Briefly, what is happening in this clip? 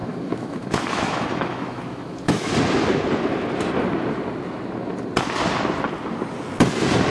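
Aerial firework shells launching and bursting.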